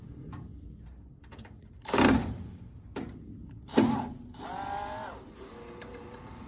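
Cordless drill backing out screws: two short, loud bursts, then the motor runs for about two seconds with a steady whine.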